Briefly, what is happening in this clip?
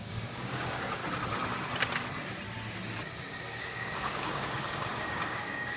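Automatic powder tray filling and sealing machine (SP-3503B) running, its plastic slat conveyor carrying sealed foil trays with a steady low rumble and a faint high whine.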